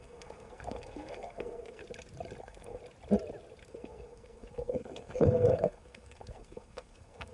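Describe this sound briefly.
Muffled underwater water noise picked up by a submerged camera: water moving and bubbling in uneven surges.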